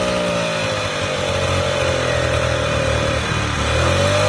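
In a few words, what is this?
scooter engine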